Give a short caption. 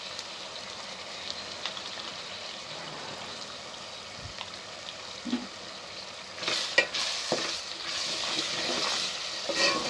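Onion-tomato masala sizzling in hot oil in a metal cooker pot, with a spoon scraping and clicking against the pot as it is stirred.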